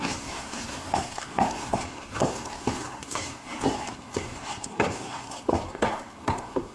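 Wooden spoon stirring diced pumpkin and rice in a stainless steel saucepan, scraping and knocking against the pan about twice a second, over a light sizzle of the hot oil as the rice toasts.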